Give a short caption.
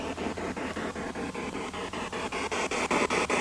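Spirit box sweeping through radio stations.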